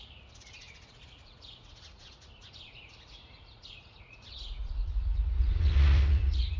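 Small birds chirping over a faint outdoor ambience. In the last few seconds a deep whoosh swells up, becomes the loudest sound, and fades away.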